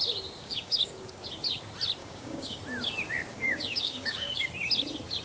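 Birds chirping, faint and outdoors: a steady scatter of short, high chirps and a few falling whistled notes.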